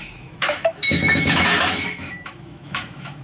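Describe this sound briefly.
Kitchen utensils and dishes clinking and knocking together.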